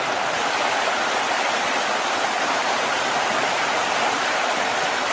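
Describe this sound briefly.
River water rushing and splashing in the wake of a moving boat: a steady, even wash that holds the same level throughout.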